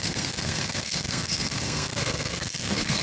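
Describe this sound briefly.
Meat sizzling on a wire rack over a small charcoal grill: a steady hiss with scattered crackles and pops.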